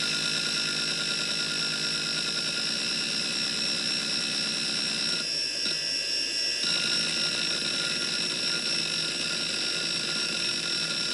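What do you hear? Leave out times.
Desktop hard disk drive running seek tests: a steady spindle whine under the continuous rapid chatter of the head actuator seeking back and forth.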